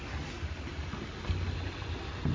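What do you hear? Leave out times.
A LEGO Mindstorms EV3 robot driving itself along a line-following track.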